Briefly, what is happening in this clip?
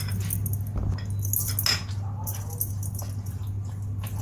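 Yogurt being spooned into a bowl: soft, wet squelches and scattered clicks and taps of a spoon.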